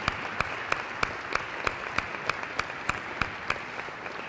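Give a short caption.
Audience applauding.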